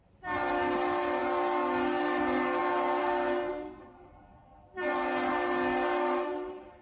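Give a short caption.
The Edgar B. Speer's ship whistle sounds the captain's salute, one long and two short blasts of a deep, steady horn.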